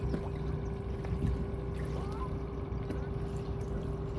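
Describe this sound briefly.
Boat engine running steadily with a constant low drone and hum that does not change in pitch.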